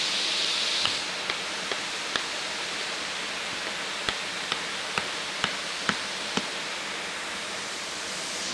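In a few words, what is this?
chopping wood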